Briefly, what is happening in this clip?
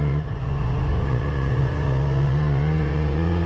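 Yamaha FZ1's inline-four engine running through a LeoVince GP-style aftermarket exhaust.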